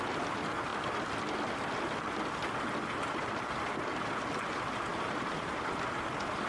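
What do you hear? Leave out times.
Steady rain falling: an even, unbroken hiss with a few faint ticks of individual drops.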